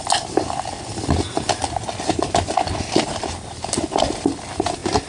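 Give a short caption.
Homemade slime being kneaded and worked by hand in a plastic cup.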